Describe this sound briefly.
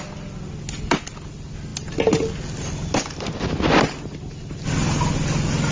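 Heavy knife chopping through a goat head on a wooden block.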